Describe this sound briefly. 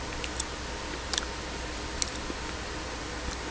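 A person chewing a diet lunch of chicken breast and salad.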